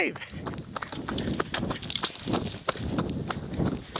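Running footsteps crunching through dry fallen leaves: quick, irregular footfalls with the camera jostling as its holder runs.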